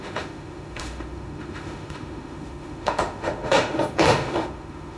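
Clear plastic food tub being handled: a cluster of sharp plastic clicks and crackles about three seconds in, the loudest a little after four seconds.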